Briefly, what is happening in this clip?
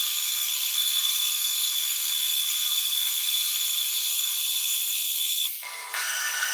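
Vertical milling machine's end mill cutting a square on a round bar held in a vise, in sped-up playback, so the cut comes out as a steady high whine.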